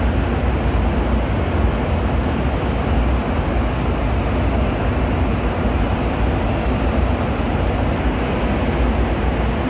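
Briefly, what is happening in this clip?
Steady cabin noise of an airliner in flight: the constant drone of engines and rushing air, heaviest in the low rumble and unchanging throughout.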